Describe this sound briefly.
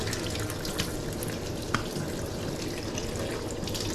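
Tap water running steadily into a sink.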